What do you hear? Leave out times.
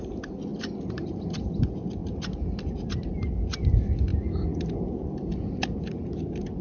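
Scattered small clicks, snips and scrapes of hand tools cutting and working a tree branch and its bark for a graft, over a low rumble.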